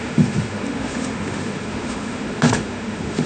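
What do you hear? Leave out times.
Spoon stirring thick, wet semolina batter with chopped onion, tomato and peas in a stainless steel bowl: a steady wet squelching with a few light clicks of the spoon against the bowl.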